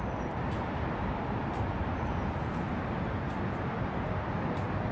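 Steady outdoor background noise: a dense, even rumble and hiss with no distinct events.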